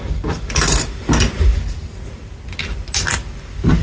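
Light clicks of 3D-printed plastic cam pieces being handled and dropped onto a keyed shaft: a few about a second in and a sharper pair past three seconds, with near silence between.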